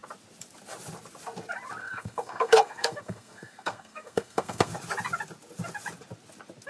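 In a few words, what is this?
chicken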